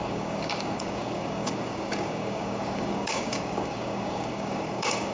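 Scattered single clicks of computer keyboard keys and a mouse, the two loudest about three and five seconds in, over a steady faint hum.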